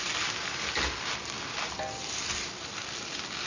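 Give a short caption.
Fried rice sizzling in a hot wok while a metal spatula stirs and tosses it.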